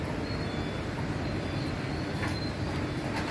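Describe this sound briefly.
Steady industrial din of sawmill machinery running, with faint brief high squeals now and then.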